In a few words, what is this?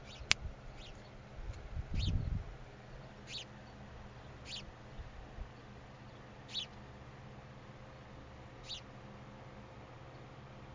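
sparrow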